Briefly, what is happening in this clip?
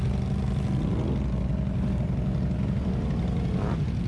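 Several ATV engines running in a flooded mud hole.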